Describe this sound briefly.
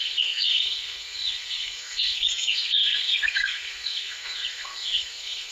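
Several wild songbirds chirping and singing at once in a dense, overlapping chorus.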